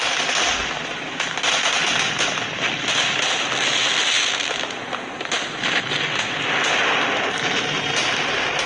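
Recorded fireworks playing from a phone held up to a lectern microphone: a dense, continuous crackling and popping of firecrackers that swells and eases without a break.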